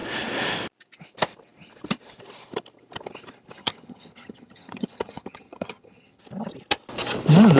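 Sparse faint clicks and light knocks of hard plastic vacuum housing parts being handled and pressed together as the top cover and handle are seated on the body, with a sharper click shortly before the end.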